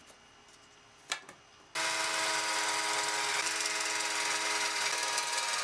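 Cordless drill with a stepped pocket-hole bit running at a steady pitch, boring a pocket hole into MDF through a clamped pocket-hole jig. It starts suddenly about two seconds in, after a single sharp click.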